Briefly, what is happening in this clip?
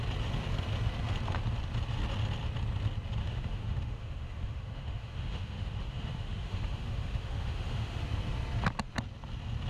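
A QJ Motor SRT 800's parallel-twin engine running on the move under heavy wind rush on the microphone.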